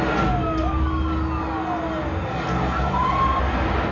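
Film soundtrack played through a home cinema surround system and heard in the room: a car's low engine rumble with siren wails gliding up and down over it.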